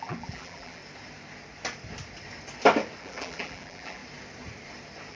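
A few short knocks and clicks of handling, hands moving wires and metal motors on a workbench, the loudest about two and a half seconds in.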